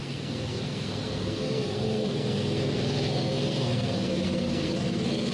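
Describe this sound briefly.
Baja mini bike's 196 cc single-cylinder engine running smoothly, growing louder as the bike rides closer.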